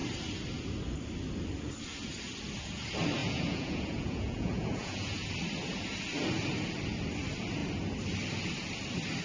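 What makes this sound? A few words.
hiss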